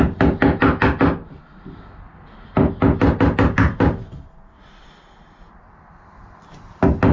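A metal-headed hammer tapping a chisel in quick light strikes, about six a second, each with a short ring, in three runs of roughly a second with pauses between and a few more strikes near the end. The chisel is chopping a small V-groove just short of a knife-scored line in a wooden board, to give a saw blade a start.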